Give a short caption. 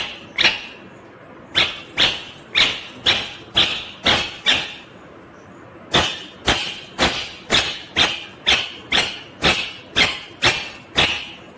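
Rose-ringed parakeet screeching.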